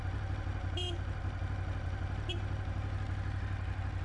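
Ducati Monster 1200S's L-twin engine idling steadily while the bike stands still. Two brief faint higher sounds sit over it, about a second and two and a half seconds in.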